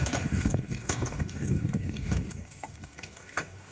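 Wind buffeting the microphone on a small boat, a dense low rumble for the first two and a half seconds, then dropping away to a quieter low steady hum.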